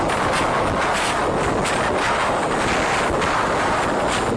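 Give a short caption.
Concert crowd screaming, so loud on a mobile phone's microphone that it overloads into a constant, harsh distorted noise with scattered crackles.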